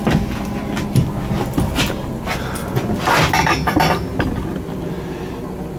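Handling noise: scattered light clicks and knocks as the camera is picked up and carried, with a cluster of clatters about halfway through and a single click near the end, over a faint steady hum.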